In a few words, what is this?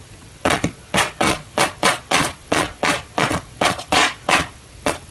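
cat scratching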